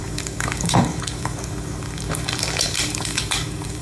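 Butter spitting and crackling around an egg frying in a carbon steel pan, a scatter of sharp pops that grows denser in the second half.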